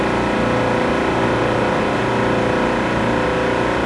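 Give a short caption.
A steady, machine-like hum made of many held tones.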